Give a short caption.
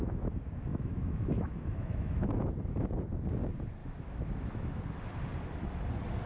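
City street traffic heard while riding a bicycle, under a loud, steady rumble of wind on the helmet camera's microphone.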